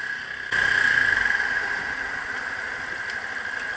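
Yamaha motorcycle engine idling steadily, with a steady high whine over it. About a second in, the sound grows louder with a low rumble, then eases back down.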